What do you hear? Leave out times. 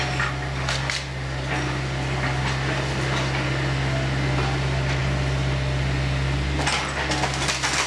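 KATO hydraulic excavator's diesel engine running steadily as its demolition grapple tears into a timber-framed building, with repeated bursts of wood cracking, splintering and debris clattering down.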